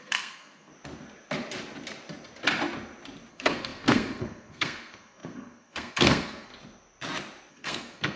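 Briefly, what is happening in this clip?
Irregular knocks, taps and metallic clatter of tools and parts against a steel electrical breaker panel while the ground bus bar is being refitted.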